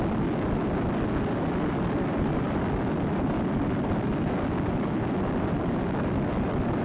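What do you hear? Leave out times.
Steady, loud wind rush over the microphone of a Honda ST1300 Pan European motorcycle cruising at highway speed, with the drone of its V4 engine underneath.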